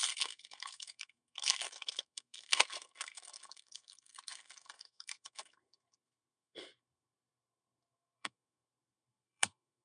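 Foil trading-card pack being torn open and its wrapper crinkled, a crackling rustle lasting about six seconds, then a few single sharp clicks as the cards are handled.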